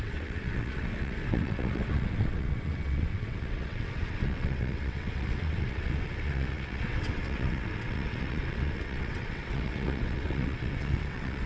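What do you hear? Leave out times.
Steady wind rumble on the microphone of a riding bicycle, mixed with tyre and road noise.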